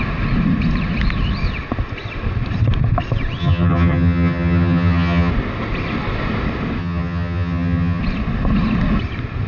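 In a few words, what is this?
ocean waves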